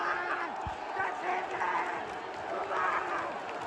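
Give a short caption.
Football crowd erupting all at once into cheering and shouting at a goal; the roar of many voices keeps going, with nearby yells breaking out above it.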